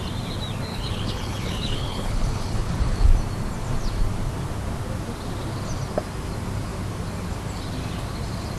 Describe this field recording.
shot from the window of my stay at a barren hostel, interpolating machine sounds & birds calls going wild in the afternoon.